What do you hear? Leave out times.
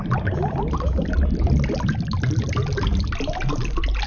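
A small brush scrubbing in the fader slots of a MIDI controller's panel, a continuous rubbing, rustling scrape mixed with handling noise.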